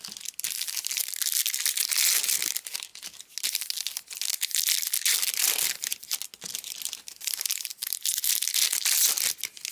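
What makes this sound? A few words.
card pack wrapper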